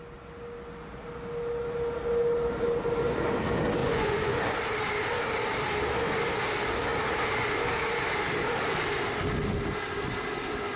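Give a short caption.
Fast electric passenger trains passing through a station at speed, wheels clattering on the rails over a loud rush of noise, with a steady pitched tone from the train and a horn sounding.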